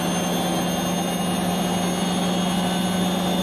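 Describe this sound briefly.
Oven running with its fan on.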